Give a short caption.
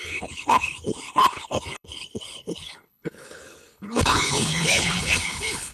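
A man coughing hard in a prolonged fit: a run of sharp coughs.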